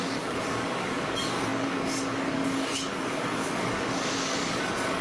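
CNC router's high-speed spindle milling a mold pattern with an end mill: a steady cutting noise with a low hum that comes and goes and a few short, hissy surges as the tool bites.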